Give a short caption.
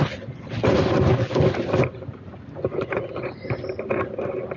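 Rustling and handling noises.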